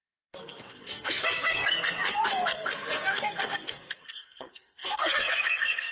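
Laughter in quick pulses: a long run of laughing, then a second shorter burst about five seconds in.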